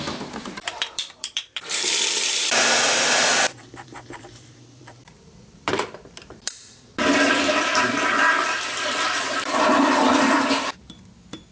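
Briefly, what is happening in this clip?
A quick run of separate household sounds.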